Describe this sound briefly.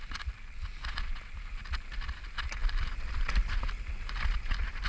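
Mountain bike riding fast down a dirt forest singletrack: tyre noise over dirt and leaves, with frequent sharp clicks and rattles from the bike over bumps, over a low wind rumble on the on-board camera's microphone.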